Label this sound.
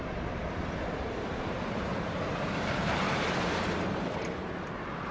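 traffic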